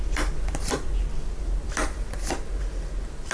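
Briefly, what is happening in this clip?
Tarot cards being handled: about six sharp, short snaps of card on card or card on table, irregularly spaced, over a low steady hum.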